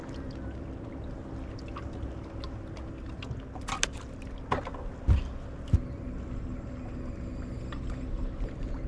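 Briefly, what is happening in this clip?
Steady hum of a bass boat's bow-mounted electric trolling motor, with water lapping at the hull and a low wind rumble. A few sharp knocks sound on the boat.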